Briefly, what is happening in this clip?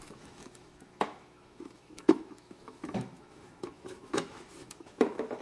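Irregular light knocks and clicks of a clear plastic coffee-maker water reservoir being handled on a stone countertop while a soldering iron is worked over its crack.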